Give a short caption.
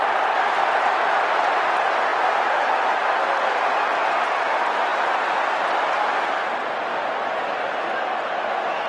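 Large football stadium crowd cheering and applauding a home goal.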